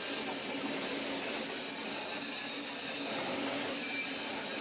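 YX-250B horizontal flow-wrapping packing machine running steadily: a continuous mechanical whir with a steady low hum underneath.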